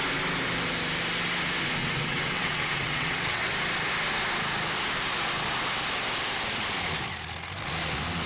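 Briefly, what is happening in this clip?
Multi-engine modified pulling tractor running at full throttle as it drags the weight-transfer sled, a loud, dense engine noise.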